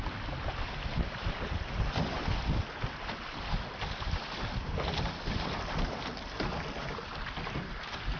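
Water rushing and splashing along the hull of a Taipan 5.7 catamaran sailing at about 16 km/h, with wind buffeting the microphone.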